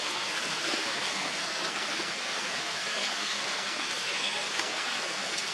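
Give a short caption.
A steady, even rushing noise.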